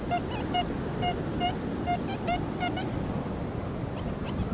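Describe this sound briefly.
Surf washing steadily on the beach.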